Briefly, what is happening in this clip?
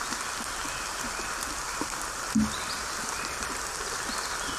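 Steady summer rain falling in a forest.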